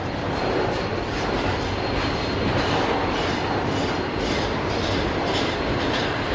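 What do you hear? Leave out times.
A train passing close by on the main line.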